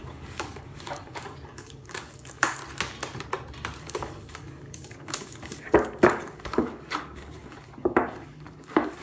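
Packing tape being peeled from the rim of a black plastic nursery pot and the pot handled: irregular crackles, clicks and knocks, the sharpest a pair about five and a half seconds in.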